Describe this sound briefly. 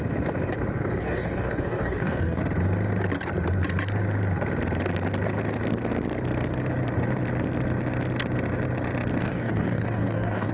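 KTM 390 Adventure's single-cylinder engine running at a steady low pace on a dirt trail. Its note rises and dips a little with the throttle, over tyre and wind noise, with a few short clicks and knocks.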